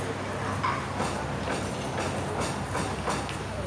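Spoon and fork clicking against a ceramic plate several times while eating, over a steady low rumble and background chatter of a busy restaurant.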